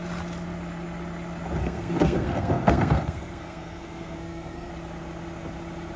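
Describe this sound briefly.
Mack LEU garbage truck's diesel engine idling as the truck stops.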